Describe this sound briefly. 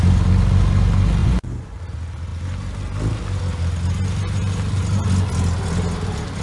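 The BMC A-series four-cylinder engine of a Classic Mini van runs as the van drives slowly around a dirt yard.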